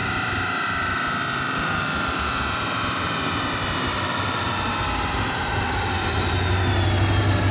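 Ford Mustang GT's 5.0 V8 and the chassis dyno's rollers winding down after a pull. A steady whine slides slowly lower in pitch over a loud rushing noise, and a low steady hum comes in about two thirds of the way through.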